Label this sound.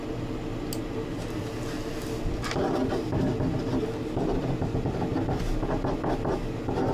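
computer keyboard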